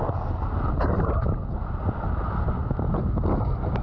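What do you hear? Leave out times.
Wind rushing over an action camera's microphone while a kiteboard planes across choppy sea, with the hiss of spray and scattered sharp slaps as the board hits the chop.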